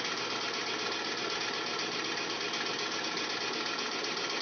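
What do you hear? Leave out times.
Film projector running: a steady, rapid mechanical clatter that keeps an even level throughout.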